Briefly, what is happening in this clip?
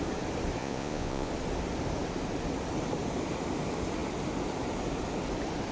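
Steady rush of a fast river running over a shallow, rocky riffle, an even noise with no breaks.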